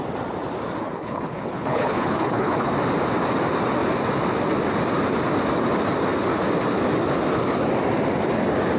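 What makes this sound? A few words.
river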